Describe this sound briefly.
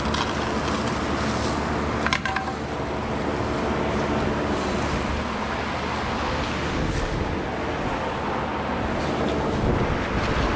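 A steady machine hum made of several even, unchanging tones, with scattered scrapes and knocks over it.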